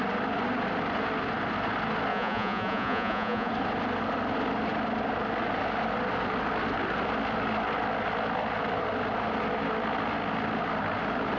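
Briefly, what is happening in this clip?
CH-53E Super Stallion heavy-lift helicopter running loud and steady.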